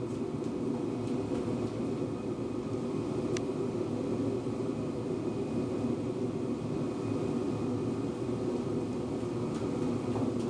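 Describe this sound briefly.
A steady mechanical whir that starts suddenly just before and holds at an even level.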